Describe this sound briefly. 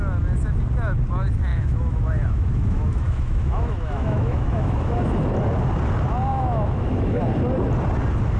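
Rushing freefall wind buffeting the camera microphone in a loud, steady rumble, with voices crying out over it now and then.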